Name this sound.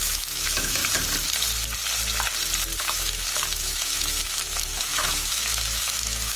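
frying onions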